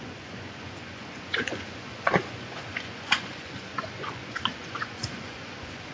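Irregular snaps and crackles of a red deer's hooves on twigs and leaf litter as it walks away from a muddy wallow, loudest in the middle, over the steady hiss of a trail camera's microphone.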